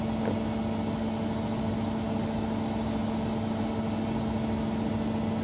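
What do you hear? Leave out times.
Samsung Eco Bubble 7 kg washing machine spinning at 1200 rpm in service test mode: its brushed drum motor and drum make a steady hum with one strong low tone. The motor is running again on freshly fitted carbon brushes, the repair for its 3E error.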